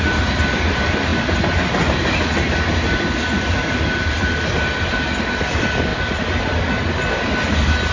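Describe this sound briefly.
Freight train of covered hopper cars rolling steadily past at a grade crossing: a continuous rumble with wheels clacking over the rail joints and a few clanks from the cars, a thin steady high tone running under it.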